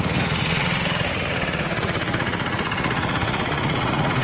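An engine running steadily, its pitch sinking slowly.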